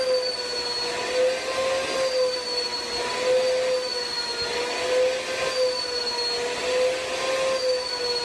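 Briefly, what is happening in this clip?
Vacuum cleaner running with its hose nozzle drawn over a cat's fur.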